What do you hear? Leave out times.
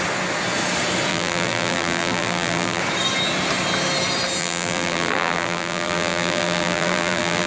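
Woodmaster WM-200B CNC double-end tenoning machine running.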